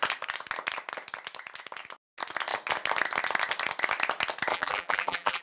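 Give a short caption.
Applause: dense clapping of many hands.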